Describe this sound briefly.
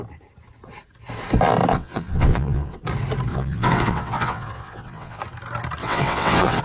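A red Beyblade spinning top spinning and scraping on the plastic floor of a Beyblade stadium.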